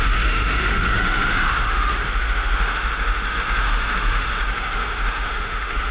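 Go-kart engine running steadily under way, heard from a camera mounted on the kart, with heavy wind rumble on the microphone.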